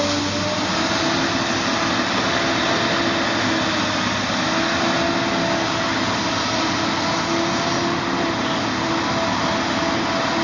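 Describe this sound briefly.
An excavator's diesel engine running steadily.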